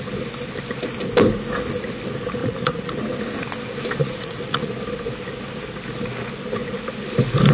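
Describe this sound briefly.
Sailboat under sail: steady rushing of wind and water.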